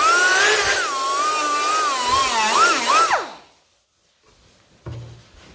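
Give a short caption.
Power grinder working cured fiberglass.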